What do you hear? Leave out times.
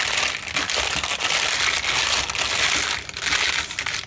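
Baking paper crinkling and rustling as a wooden rolling pin and hands roll and press over a slab of soft nut brittle between two sheets, with many small sharp crackles throughout.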